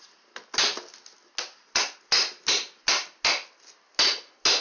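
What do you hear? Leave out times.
Light handling clicks and rustles.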